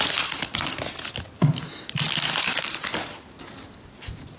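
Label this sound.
card wrapper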